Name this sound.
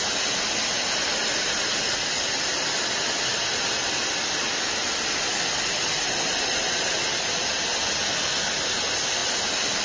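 TV static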